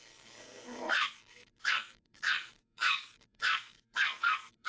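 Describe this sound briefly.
Chihuahua barking in alarm at a teddy bear.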